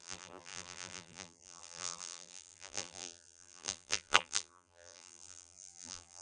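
Farmyard birds with a quick run of four sharp clicks or knocks about two-thirds of the way through.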